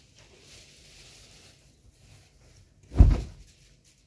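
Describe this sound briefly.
Cupboard furniture being handled.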